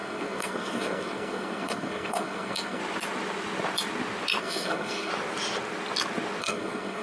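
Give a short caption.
Close-miked mouth sounds of a person chewing steamed vegetable momo dumplings: scattered short wet clicks and smacks.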